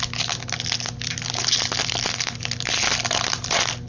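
Foil wrapper of a trading-card pack crinkling and crackling in the hands, a rapid run of small crackles that is busiest about three to four seconds in.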